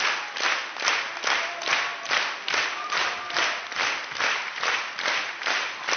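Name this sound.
audience applause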